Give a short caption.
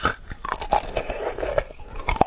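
Hard crushed ice being bitten and chewed close to the mouth: a dense, continuous run of sharp crunches and cracks as chunks break between the teeth.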